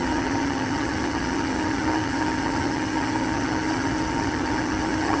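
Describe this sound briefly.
Steady electrical hum with faint hiss.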